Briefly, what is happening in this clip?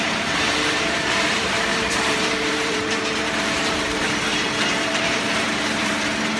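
Automatic horizontal baler running while compressing waste into bales.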